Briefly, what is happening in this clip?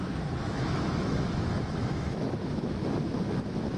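Honda Shadow 750's V-twin engine running under way.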